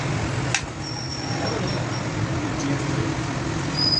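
Workshop background noise: a steady low rumble of vehicle traffic and engines, with a single sharp click a little under a second in.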